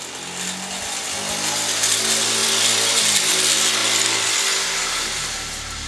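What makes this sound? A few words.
scooter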